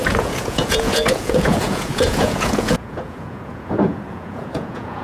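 Quick metallic clicks and clanks of feet and hands on an aluminium stepladder during a climb. About three seconds in the sound drops abruptly to quiet, with one knock about a second later.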